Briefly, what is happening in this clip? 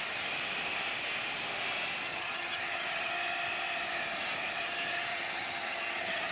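Corded Craftsman electric chainsaw running steadily with a loud, high whine, its chain tip scraping lines into sheet ice.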